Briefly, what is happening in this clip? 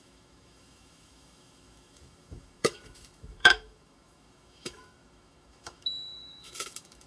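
Cookware handled on a glass induction cooktop.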